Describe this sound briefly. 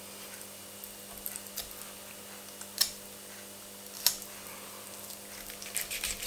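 Light, scattered clicks and taps of a knife and fingers working a herring open on a plastic chopping board, over a steady low hum.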